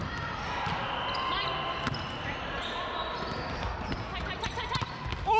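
Volleyballs being struck and bouncing on a gym floor in a large indoor hall, several separate thuds at irregular intervals over steady player chatter. A voice starts an exclamation, "Oh my", at the very end.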